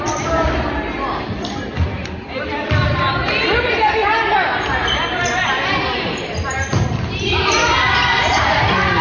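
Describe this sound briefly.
Basketball bouncing on a gym court, with knocks scattered through, under the chatter and calls of many spectators and players echoing in the hall.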